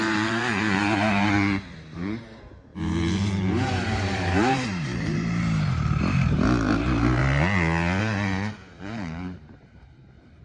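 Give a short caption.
Factory KTM 250 SX-F four-stroke single-cylinder motocross bike being ridden hard: the engine revs up and down in pitch through the gears with quick throttle chops.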